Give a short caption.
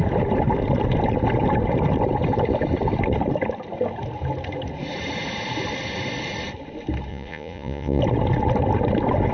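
Scuba diver breathing through a regulator underwater.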